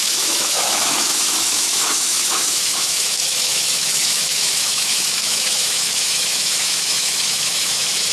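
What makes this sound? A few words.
waterfall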